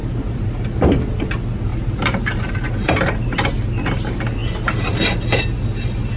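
Metal clanks and clicks from a bench vise being loosened and a steel lawn mower blade being lifted out of its jaws. One louder clank comes about half a second in, then a string of lighter knocks.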